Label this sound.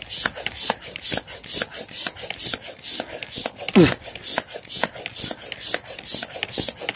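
air pump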